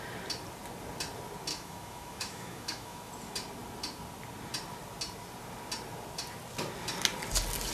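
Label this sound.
canvas handling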